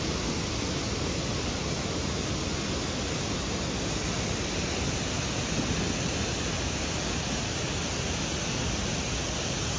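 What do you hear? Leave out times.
Water discharging through open dam spillway gates and churning in the channel below: a loud, steady rush of noise with no break.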